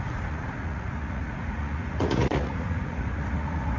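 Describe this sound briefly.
A wrench working the brake-line fittings on a car's brake master cylinder.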